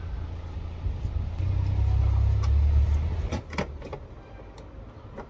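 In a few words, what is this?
trim clips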